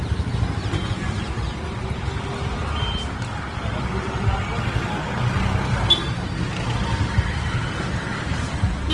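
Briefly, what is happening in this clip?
Vehicle horns honking.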